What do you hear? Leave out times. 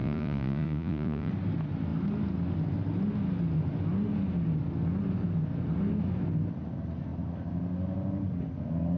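Historic racing car engine being revved in short blips.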